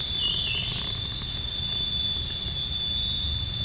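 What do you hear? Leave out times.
Steady, high-pitched chorus of insects with no break, over a faint low rumble.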